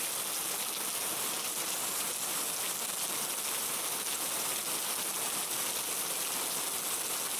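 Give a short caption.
Heavy rain falling steadily, a dense even hiss of countless drops that holds at the same strength throughout.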